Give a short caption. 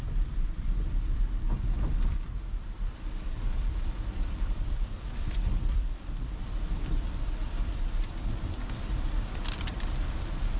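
Road and tyre noise inside the cabin of a moving Tesla electric car on a rain-wet road.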